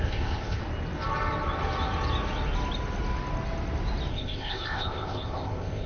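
Diesel locomotive approaching with a steady low engine rumble, sounding its horn in two long blasts: about a second in, and again around four and a half seconds in.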